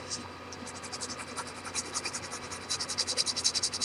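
Number two graphite pencil shading on paper: faint, quick back-and-forth scratching strokes, several a second, growing a little louder near the end.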